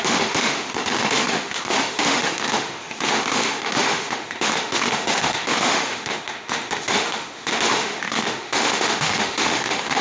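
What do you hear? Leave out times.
Aerial fireworks display.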